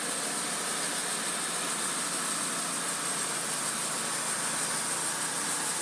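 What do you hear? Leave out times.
Wood-Mizer LT35 portable band sawmill running: its engine drives the band blade as it saws lengthwise through a white pine log, a steady mechanical run with a hissing cut. The sound changes abruptly a few times.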